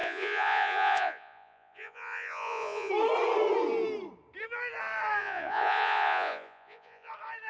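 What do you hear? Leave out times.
A group of men chanting together in a victory celebration.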